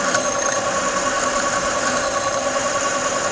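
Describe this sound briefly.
Metal lathe running steadily while a single-point tool cuts a taper on a metal bar, fed by hand through the compound slide.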